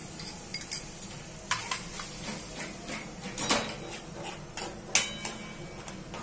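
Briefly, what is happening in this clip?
Steel ladle stirring and scraping tomato puree in an aluminium kadai, with irregular metal clinks against the pan, some of them ringing briefly, over a light sizzle.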